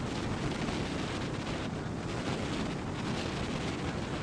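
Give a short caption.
Wind rushing over the microphone of a camera mounted on a hang glider's wing in flight.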